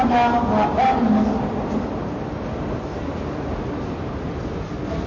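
Railway station and train noise: a steady rumble and hiss, with voices heard briefly near the start.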